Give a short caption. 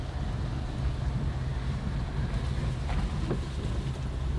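A car driving along a rural road, heard from inside the cabin: a steady low rumble of engine and tyres.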